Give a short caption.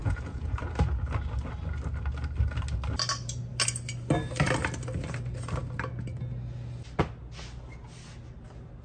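Wooden chopsticks tossing oiled bread cubes in a stainless steel mixing bowl.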